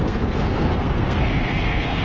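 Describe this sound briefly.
Racing kart engine heard onboard at speed.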